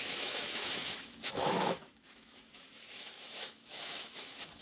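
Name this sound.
plastic bag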